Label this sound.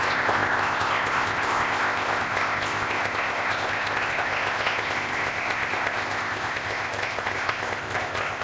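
applause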